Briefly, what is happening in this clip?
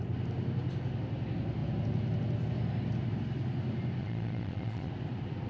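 Nagoya city bus running along the road, heard from inside the passenger cabin.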